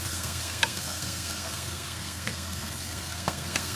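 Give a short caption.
Pork pieces frying in rendered pork fat in a stone-coated wok: a steady sizzle, stirred with a wooden spatula, with a few sharp clicks along the way.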